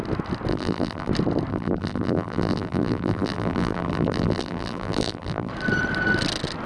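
Bicycle ridden along a road, heard from a bike-mounted camera: wind buffeting the microphone and tyre and road rumble, with many irregular clicks and rattles from the bike over the surface. A short, steady high squeal sounds near the end.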